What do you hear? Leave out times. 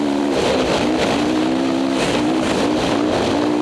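Honda CRF450 single-cylinder four-stroke dirt bike engine revving up and down over and over as it is ridden through sand, over a steady rush of wind noise.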